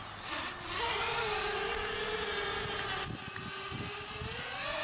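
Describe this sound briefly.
Racing quadcopter's DYS 2206 brushless motors and propellers whining in flight, the pitch mostly steady but swooping up and back down a few times as the throttle changes.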